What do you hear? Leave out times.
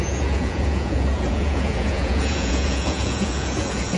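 A Metra commuter train of stainless-steel bilevel cars rolling past close by.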